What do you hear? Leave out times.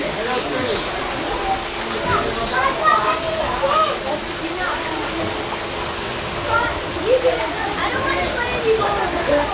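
Indistinct chatter of children and adults, with no clear words, over the steady rush of a rock waterfall pouring into a swimming pool. A faint steady hum sits underneath.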